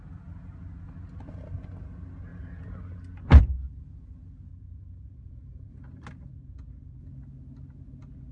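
2013 Chevrolet Silverado's V8 idling as a low steady hum heard from inside the cab, broken about three and a half seconds in by a single loud thump and a fainter click a few seconds later.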